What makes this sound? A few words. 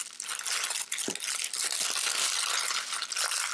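tissue paper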